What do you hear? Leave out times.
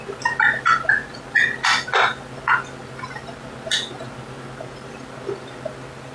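Screwdriver working screws on the metal parts of an electric iron during reassembly.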